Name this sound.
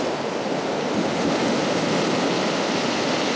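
waves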